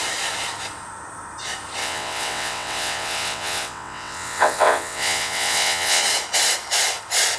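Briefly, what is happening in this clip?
Loud, uneven hissing like escaping steam, coming in surges.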